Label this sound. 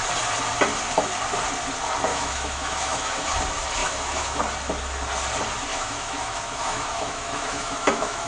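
frying food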